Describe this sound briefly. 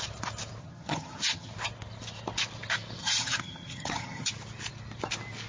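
Footsteps and shoe scuffs on a hard tennis court, with scattered sharp knocks of tennis balls bouncing and being hit, over a steady low hum.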